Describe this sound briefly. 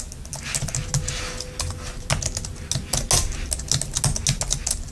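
Typing on a computer keyboard: an irregular run of faint key clicks as code is entered.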